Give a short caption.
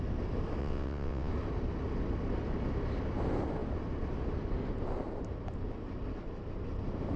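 Motorcycle on the move: steady engine and wind rumble on the rider's camera microphone.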